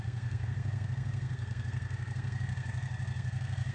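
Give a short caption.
A 2024 Moto Guzzi Stelvio's 1042 cc V-twin is started for the first time from new. It fires up and settles into a steady, loud idle, with a thin high whine over the low engine note.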